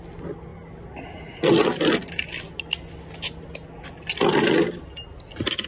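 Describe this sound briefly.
A glass beer bottle being handled and opened: metal clinks and scrapes as the cap is worked off.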